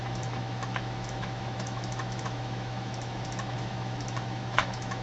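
Scattered faint clicks of a computer mouse and keyboard, with a sharper click about four and a half seconds in and another near the end, over a steady low hum.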